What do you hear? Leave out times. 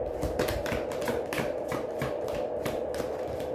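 A tarot deck being shuffled by hand: rapid runs of card flicks and slaps, in several runs with short pauses, over a steady hum.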